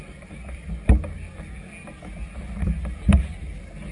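Choppy harbor water slapping against a floating clubhouse's hull, with a steady low wind rumble on the microphone; two sharper slaps, about a second in and near the end.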